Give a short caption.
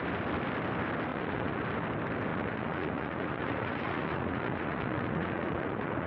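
Steady wind noise buffeting the microphone of a moving motorcycle, an even rush with no change in loudness.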